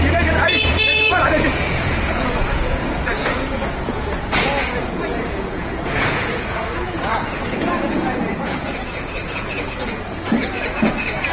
Xiamen Road, Shanghai - Walking through the old neighborhoods
Walking through the old neighborhoods, Various materials mall, Traffic Sound, Shopping street sounds, The crowd, Bicycle brake sound, Trumpet, Brakes sound, Footsteps, Bicycle Sound, Motor vehicle sound, Binaural recording, Zoom H6+ Soundman OKM II